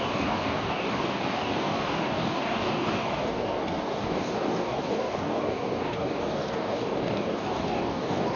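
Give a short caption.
Steady rushing noise of running water.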